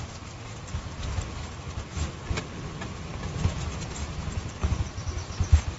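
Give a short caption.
Red silicone spatula pressing and patting minced meat with vegetables into a metal loaf tin, packing it down to squeeze out air pockets. It makes faint, irregular soft thuds with a few light clicks.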